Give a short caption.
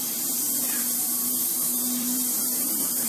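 Airbrush hissing steadily as compressed air sprays paint.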